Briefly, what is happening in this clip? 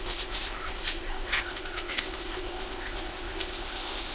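Hand wet-sanding of an aluminium plate lubricated with WD-40: abrasive paper rubbing back and forth in scratchy, hissing strokes, in runs with brief pauses, over a steady low hum. The sanding deburrs the plate and smooths its surface.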